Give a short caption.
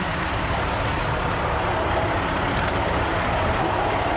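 Steady, loud rushing noise of a heavy truck running close by, with no breaks or distinct events.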